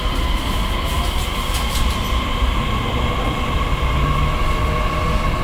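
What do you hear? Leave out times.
JR East E501 series EMU pulling away under power, heard from inside the passenger car. Its Toshiba IGBT-VVVF inverter and traction motors give a steady electric whine, with fainter tones slowly rising in pitch as the train gathers speed.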